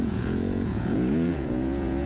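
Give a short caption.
Motocross dirt bike engine heard from on board the bike.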